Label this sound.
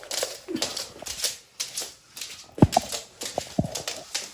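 lizard claws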